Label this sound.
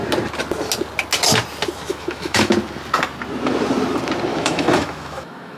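rice cooker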